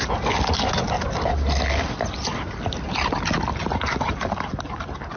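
A dog rooting with its nose in loose, crumbly soil among leafy plants: irregular soft crackling and rustling that fades toward the end.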